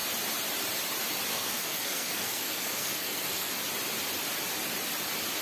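Waterfall rushing: a steady, even hiss of falling water that does not change.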